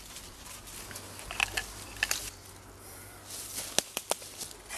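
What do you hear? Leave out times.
Knife blade cutting into a wooden stick.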